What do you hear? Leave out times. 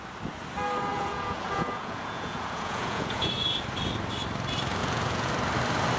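Steady road traffic noise, with short vehicle horn toots.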